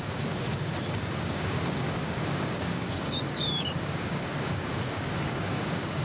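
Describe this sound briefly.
Steady wind-like rushing ambience of open grassland.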